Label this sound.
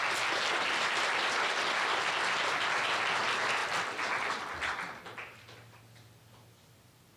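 audience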